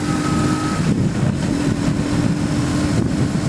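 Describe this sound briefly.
BMW GS motorcycle engine running at a steady road pace, its note holding fairly level, under heavy wind rush on the microphone.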